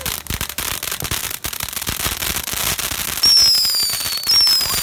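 Ground fireworks: fountains spraying sparks with dense, continuous crackling. Two whistling fireworks sound late on, each a high falling whistle about a second long.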